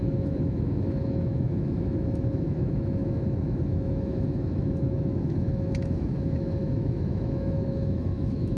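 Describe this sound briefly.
Passenger jet cabin noise in flight: a steady, loud roar of the engines and rushing air, with a steady mid-pitched hum that pulses faintly and evenly.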